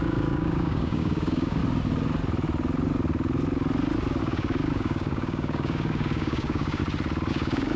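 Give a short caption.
Dirt bike engine heard from on board while riding, its pitch rising and falling over and over as the throttle is opened and closed.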